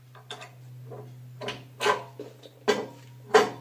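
Steel puncture fixture clicking and clinking against the machine's clevis coupling as it is fitted on by hand: about five sharp metal clicks, the loudest near the end, over a steady low hum.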